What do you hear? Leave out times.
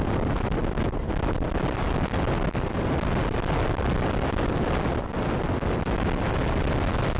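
Steady, loud wind rushing over the microphone of a Honda Vario 125 scooter riding at speed, with the scooter's running and road noise underneath.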